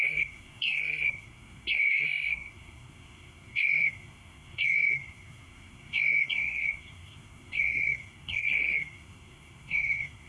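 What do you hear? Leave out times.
A bird calling over and over.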